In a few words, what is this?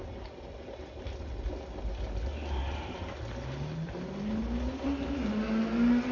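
engine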